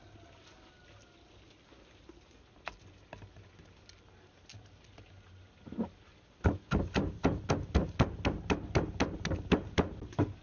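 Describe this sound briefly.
Wooden pestle pounding garlic in a clay mortar.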